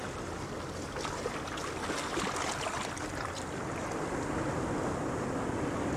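Sea surf breaking and washing over rocks: a steady rush of water, with a patch of crackling spray around the middle.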